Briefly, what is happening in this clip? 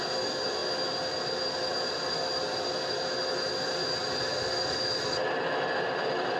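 Jet engines of an F/A-18 running steadily on the flight line: a constant high whine over a rushing noise.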